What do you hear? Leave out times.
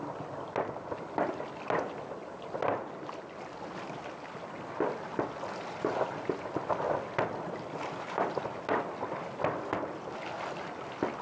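Distant aerial fireworks shells bursting one after another.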